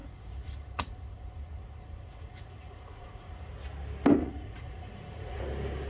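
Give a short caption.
Axe with a restored Underhill head chopping into wood.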